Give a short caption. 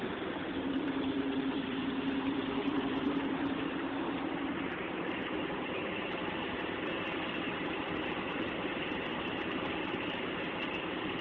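Piston engines of a high-wing twin-engine propeller plane running steadily at idle with a low, even drone.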